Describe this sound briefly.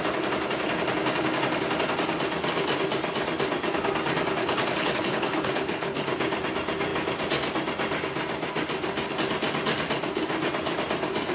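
CNY portable home embroidery machine stitching a design: the needle bar clatters in a fast, steady run of clicks as the hoop is moved under the needle.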